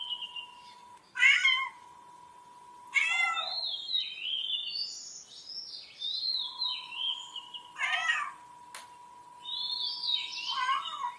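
A tabby cat meowing four times, separate calls spread a few seconds apart, the first the loudest. Higher chirping notes run between the meows.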